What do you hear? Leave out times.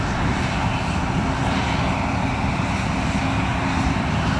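New Holland CX6080 combine harvester running while harvesting grain.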